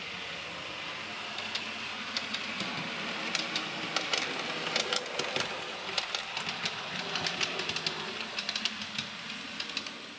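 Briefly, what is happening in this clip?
A train running past.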